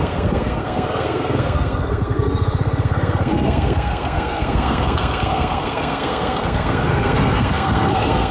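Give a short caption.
Small motorbike's engine running while it is ridden along a lane.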